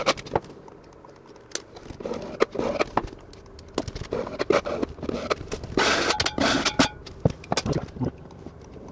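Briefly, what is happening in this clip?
Metal putty knife scraping and spreading sealant across the seams of foam tile backer board, in short irregular strokes with scattered clicks and taps.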